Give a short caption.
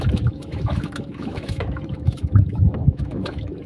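Wind buffeting the microphone outdoors: an uneven low rumble with a steady hum under it, and a few longer gusts of hiss.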